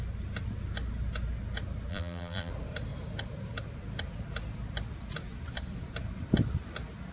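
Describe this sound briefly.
A car's turn-signal indicator clicking at an even pace inside the cabin while the engine idles.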